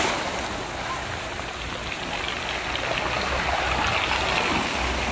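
Steady rush of small waves and water along the shore, with no clear engine tone standing out.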